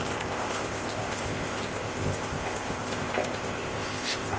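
Egg masala gravy simmering in a frying pan after the heat is turned off: a steady soft bubbling hiss over a low hum, with one faint tick.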